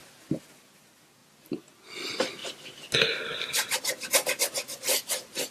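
A watercolour brush scrubbing in quick, repeated strokes, after two light taps in the first couple of seconds.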